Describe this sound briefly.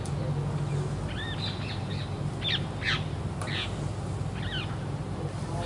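Birds chirping and calling repeatedly in short, quick notes, with a steady low hum underneath.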